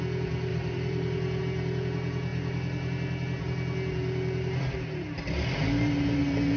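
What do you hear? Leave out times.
Skid steer engine running at a steady speed.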